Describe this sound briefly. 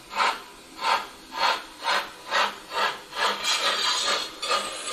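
Steam-locomotive sound from the ESU LokSound 5 decoder of a Gauge 1 Prussian T3 model tank locomotive, played through its loudspeaker as the engine moves off.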